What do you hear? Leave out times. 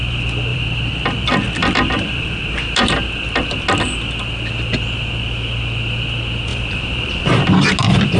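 A steady, high-pitched insect drone underneath irregular loud knocks, clatters and rustles, which come in short clusters.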